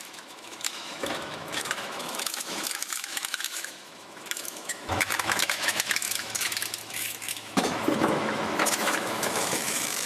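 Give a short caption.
A twin-shaft shredder crushing a string of objects, with dense cracking and crunching of plastic and other material that changes character at several cuts.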